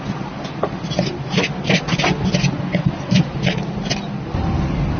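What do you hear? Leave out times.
Kitchen knife slicing tomatoes on a wooden cutting board.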